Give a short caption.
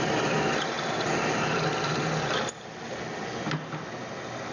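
Allen variable-speed drill press drilling a hole in a metal bar.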